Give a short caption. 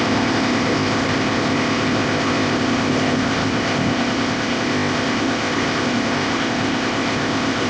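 Steady mechanical hum of a stationary vehicle running at idle.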